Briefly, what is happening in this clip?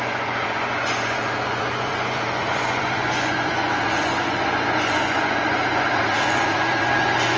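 6x6 Ural trial truck's engine running steadily under load as the truck crawls over rough ground.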